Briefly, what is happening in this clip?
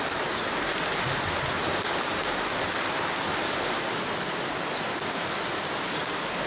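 Steady outdoor background hiss from trees and open air.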